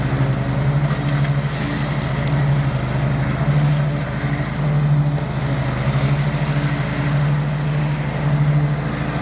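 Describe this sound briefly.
Husqvarna ride-on lawn tractor's engine running steadily with its mower deck cutting through blackberry brambles.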